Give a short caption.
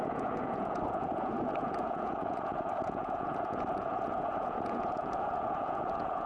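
Steady, even rushing noise of a camera recording underwater in the sea, with faint scattered clicks.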